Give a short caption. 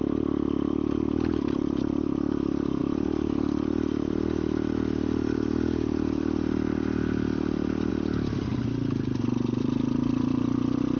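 KXD 125 pit bike's single-cylinder four-stroke engine running steadily under way.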